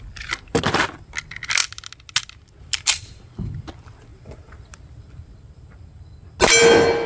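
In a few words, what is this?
pistol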